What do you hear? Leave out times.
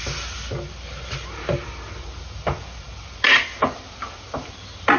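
Olive Pontewax leather hide being handled.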